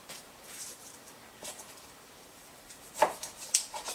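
Large knife cutting through pink styrofoam and knocking against the cutting board beneath, as the foam is trimmed into small gate pieces. There are a few faint taps early on, then a cluster of sharper, louder knocks from about three seconds in.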